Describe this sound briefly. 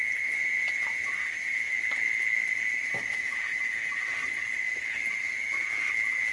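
A night chorus of frogs calling: a steady high drone with rapid pulsing trills layered over it.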